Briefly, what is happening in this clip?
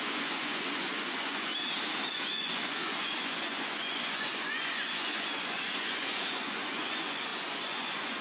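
Steady rushing background noise.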